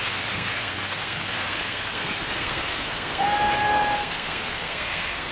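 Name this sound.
steam locomotive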